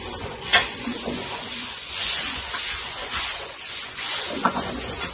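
Pitchfork tossing and scraping loose hay bedding: repeated rustling swishes of flung hay, with a sharp knock about half a second in and another near the end.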